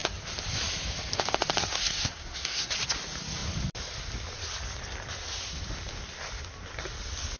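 Wind buffeting the microphone outdoors, with footsteps through long grass and the rustle and rattle of a roll of chicken wire being carried and handled. A run of light ticks comes about one and a half seconds in, and the sound drops out briefly about three and a half seconds in.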